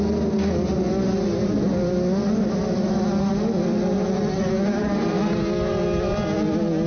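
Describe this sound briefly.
85cc two-stroke motocross bikes revving at the starting line.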